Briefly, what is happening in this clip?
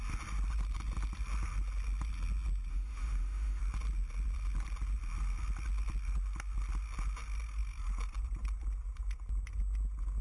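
Mountain bike riding fast down a dirt singletrack, heard from a bike-mounted camera: a heavy, loud rumble of wind buffeting the microphone, with a constant clatter of small knocks and rattles as the bike jolts over the trail.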